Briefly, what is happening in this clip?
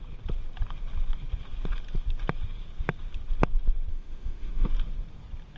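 Mountain bike riding over dirt singletrack: a steady low rumble of wind and tyres, broken by several sharp clicks and knocks as the bike rattles over bumps.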